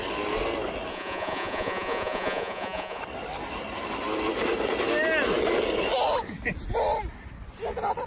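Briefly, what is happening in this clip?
A toddler's voice babbling and squealing over the steady whir of a toy bubble lawnmower being pushed across grass.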